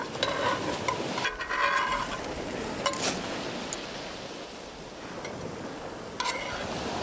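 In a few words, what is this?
waves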